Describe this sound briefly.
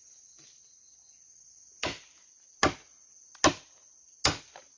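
Steady high chirring of insects.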